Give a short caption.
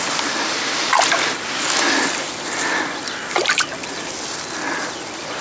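A few faint, short splashes of a hooked roach thrashing at the surface of the river as it is drawn toward the landing net, over a quiet outdoor background.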